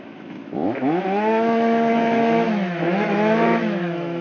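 An engine revs up sharply about a second in and then runs at high speed, its pitch dipping briefly and climbing again partway through.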